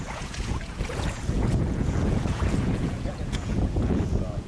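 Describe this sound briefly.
Wind buffeting the camera microphone as a steady low rumble.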